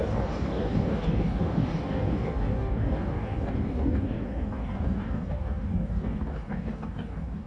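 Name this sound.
passenger train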